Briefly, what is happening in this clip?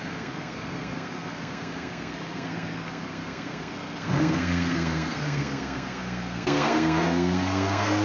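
Turbocharged Honda K24 four-cylinder engine in a Nissan Silvia S15 running on a chassis dyno.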